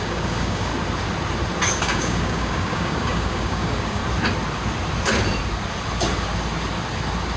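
Tokyu 8500 series electric train car standing at a station: a steady hum from the car with a few sharp knocks and clunks, the loudest about five seconds in.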